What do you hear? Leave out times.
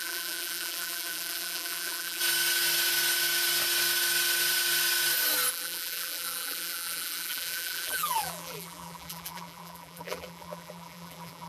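Metabo TS254 table saw running with a loud, steady whine as panels are cut, the pitch sagging briefly at moments.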